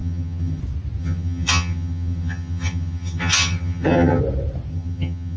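Hot glue gun and craft pieces handled on a wooden table: scattered light clicks and taps, a sharp click a little before three and a half seconds in and a louder knock just after it, over a low steady hum.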